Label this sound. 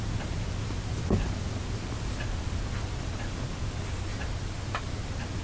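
room tone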